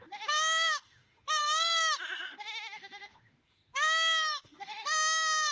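A young goat kid bleating repeatedly: four loud, high-pitched bleats of about half a second each, with a quieter, shaky bleat after the second.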